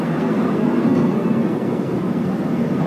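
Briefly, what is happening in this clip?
Intermodal freight train of pocket wagons loaded with semi-trailers rolling slowly past: a steady rumble of wheels on rails, with a few faint clicks.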